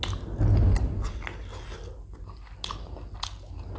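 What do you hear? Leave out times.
Close-miked chewing and biting of mutton botti (tripe) curry, with many short wet clicks.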